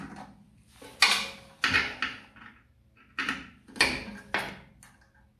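A hand tool working the motor mounting bolts on a band saw's steel frame, making about seven sharp clanks and clicks at uneven intervals as the bolts are loosened.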